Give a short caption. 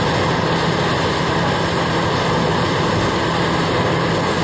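Heavy diesel engines of a Cat 6015B mining excavator and a Cat 785 haul truck running steadily.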